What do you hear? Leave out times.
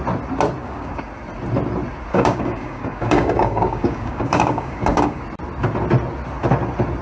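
Tricity Bendix WDR1040W washer-dryer drum tumbling bricks with jeans.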